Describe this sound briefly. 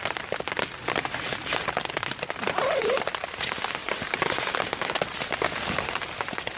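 Rain pattering on a tarp overhead.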